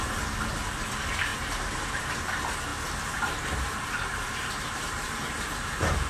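Kitchen tap running steadily into a sink while hands are washed, with a few light knocks.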